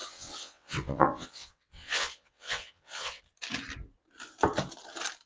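Parchment paper crinkling and rustling as a rolling pin presses dough flat between two sheets, in repeated short strokes about two a second.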